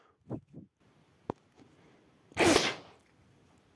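A PVC-pipe blowgun fired at a balloon: a hard puff through the pipe and the balloon bursting, one loud sharp burst about two and a half seconds in. A few faint knocks come before it.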